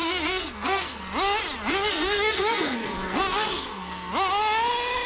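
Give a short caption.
Small nitro engine of an HPI WR8 Nitro rally RC car revving.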